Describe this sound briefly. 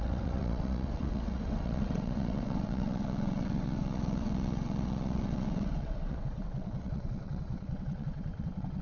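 Motorcycle engine running under way, heard from the rider's helmet or bike camera.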